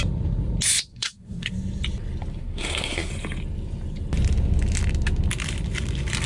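Close-up crackling and a short hiss from a can of sparkling watermelon soda being drunk. From about four and a half seconds in comes the crinkling of the plastic wrapper of a seaweed rice ball being pulled open.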